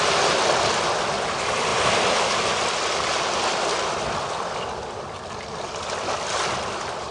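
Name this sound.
waves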